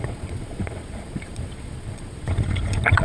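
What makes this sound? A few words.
water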